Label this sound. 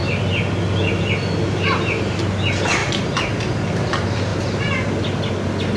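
bird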